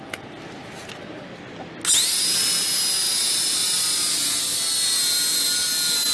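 Craftsman cordless angle grinder with a flap disc starting up about one and a half seconds in, then running with a high whine that sags slowly in pitch as it grinds the steel tip of a spearfishing spear to sharpen it.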